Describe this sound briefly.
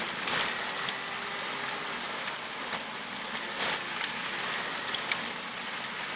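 Tyres rolling over a loose gravel road, heard from inside the SUV: a steady crunching hiss with scattered sharp clicks of stones flicked up against the car.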